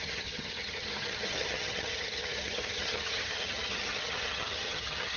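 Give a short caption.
Metal spatula scraping and tapping round a large iron wok as sliced onions fry in oil, with an uneven sizzle.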